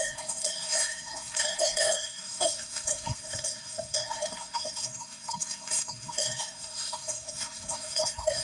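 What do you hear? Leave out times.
Bells on a grazing flock of sheep clinking faintly and irregularly, many short rings overlapping.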